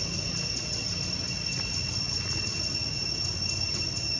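A steady high-pitched insect chorus that pulses about four times a second, over a low steady rumble.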